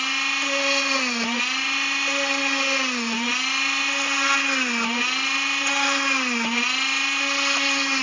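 Minicraft hand-held mini drill with a 1 mm tungsten carbide bit running with a steady high whine. Its pitch dips briefly about every second and a half as the bit bores through each hole in a circuit board.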